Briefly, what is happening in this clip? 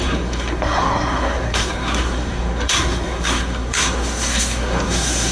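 Phone tripod being handled and set up: scattered sharp plastic-and-metal clicks as the legs are unfolded and their locks snapped.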